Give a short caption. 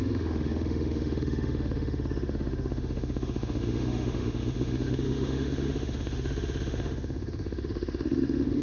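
Yamaha FZR600 sport bike's inline-four engine running while ridden, its note climbing in several long rises as it accelerates and dropping back between them.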